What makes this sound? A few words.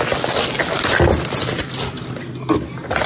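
packaging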